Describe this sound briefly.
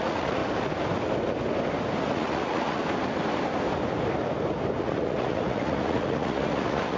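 Steady rush of wind buffeting the microphone on a hang glider in flight.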